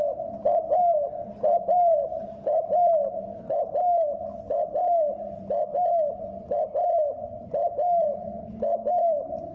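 Spotted dove giving a fast run of short coos, mostly in pairs about once a second, close to the microphone. The cooing stops about a second before the end.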